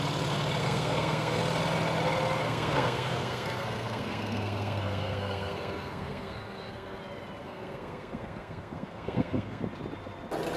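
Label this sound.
vehicle engine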